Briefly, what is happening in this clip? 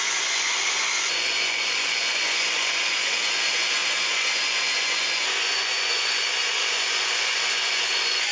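Two sharp knocks.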